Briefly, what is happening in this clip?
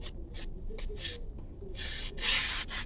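Knife blade slicing through a sheet of paper in a sharpness test: a few faint ticks.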